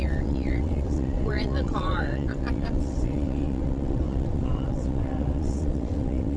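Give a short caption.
Steady road and engine rumble inside the cabin of a moving car.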